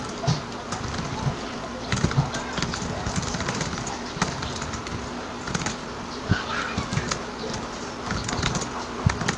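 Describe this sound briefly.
Typing on a laptop keyboard: faint, rapid, irregular key clicks in runs with short pauses.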